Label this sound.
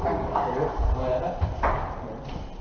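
table tennis ball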